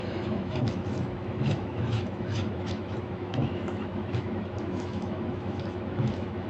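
Fingers mixing and squeezing rice with dal on a plate: soft wet squishes and small irregular clicks.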